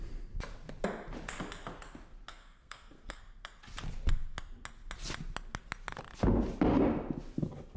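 Handling noise from a handheld camera carried while walking, with footsteps: irregular clicks, knocks and rustles, loudest about six and a half seconds in.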